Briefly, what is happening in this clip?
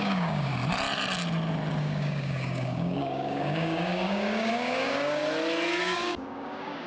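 Historic rally cars driven hard through a stage, one after another, their engines revving up and falling away again and again through gear changes and corners.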